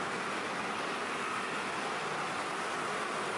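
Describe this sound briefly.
Dense motor scooter traffic: the steady drone of many small scooter engines running together.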